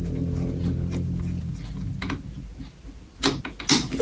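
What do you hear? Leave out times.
Underside mechanism of a Singer 201k sewing machine, tilted back in its case, being worked by hand.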